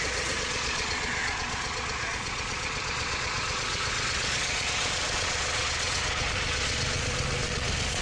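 Farm tractor engines running steadily, growing gradually louder toward the end.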